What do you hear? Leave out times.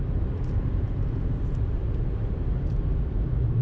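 Steady low rumble of a car's engine and tyres on the road, heard from inside the cabin while driving at a steady speed.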